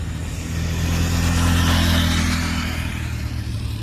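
KTM RC 390's single-cylinder engine as the motorcycle leans through a curve and passes by, its steady note swelling to a peak about two seconds in and then fading as it moves away.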